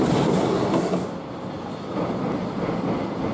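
Empty container flat wagons of a freight train clattering rhythmically over a rail bridge. About a second in, the sound drops away sharply to a much fainter, steady distant train rumble.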